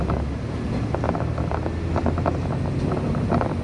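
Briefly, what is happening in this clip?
Diesel railcar running along the line, heard from inside the car.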